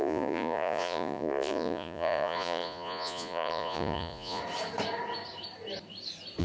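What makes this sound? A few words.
pigeon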